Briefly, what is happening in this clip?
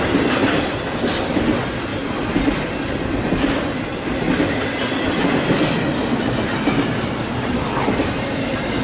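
Double-stack container train rolling past at close range: a steady rumble of steel wheels on rail, with a run of repeated clicks as the wheels pass.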